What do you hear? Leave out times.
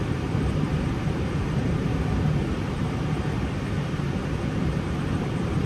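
Steady low rumble in the cockpit of an Airbus A320 taxiing on idle engines.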